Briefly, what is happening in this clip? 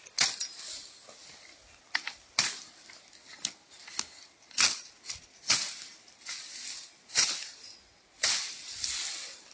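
Machete cutting through dry bracken fern and brush.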